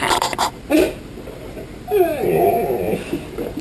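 A dog whining, a wavering, drawn-out whimper lasting about a second from about two seconds in. It follows a few sharp knocks in the first second.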